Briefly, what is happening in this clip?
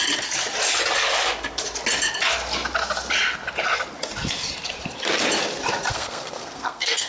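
Crumpled brown packing paper rustling and crinkling, and a cardboard box being handled, in irregular bursts as the packing is pulled out.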